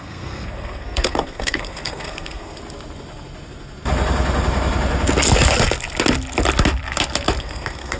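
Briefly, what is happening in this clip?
A car tyre crushing plastic objects, including a plastic toy truck and plastic drink cups, which crack and snap as they break.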